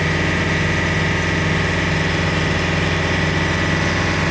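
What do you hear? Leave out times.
The boat's 35-horsepower Yanmar diesel engine running steadily under way, a constant low hum with no change in speed.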